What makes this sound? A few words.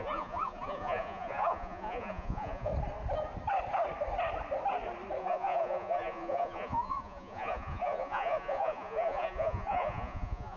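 dog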